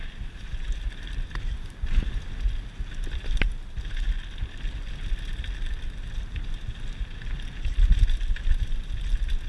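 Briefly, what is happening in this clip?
Mountain bike running fast down a loose gravel trail: wind buffets the camera microphone with a low rumble, the tyres hiss and rattle over stones, and the bike gives scattered sharp clicks and knocks over the bumps.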